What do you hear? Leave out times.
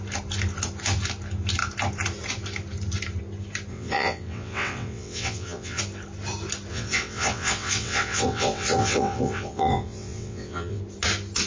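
Silicone spatula stirring and scraping thick chocolate batter in a glass bowl, with scattered taps and clinks against the glass, as eggs are cracked in one at a time.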